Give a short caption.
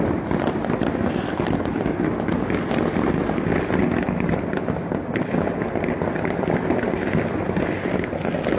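A mass of fireworks rockets and firecrackers going off all over town at once: a continuous din of overlapping bangs and crackles with no let-up.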